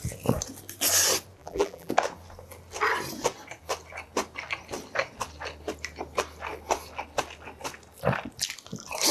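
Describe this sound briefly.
Close-miked eating of cockle bibimbap and kimchi: steady chewing with many small mouth clicks, and a few louder bursts spread through.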